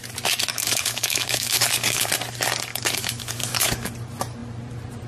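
Foil wrapper of a Pokémon TCG Flashfire booster pack crinkling and tearing as it is opened by hand. It makes a quick, irregular run of crackles that dies down near the end.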